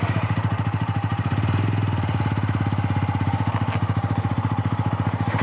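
Motorcycle engine running at a steady, even beat, cutting in suddenly just after the start.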